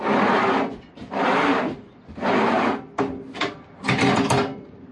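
Razor-knife slitter on a sheet-metal brake scoring white aluminum trim coil: four rasping scrapes of about a second each, then a few shorter, quicker ones.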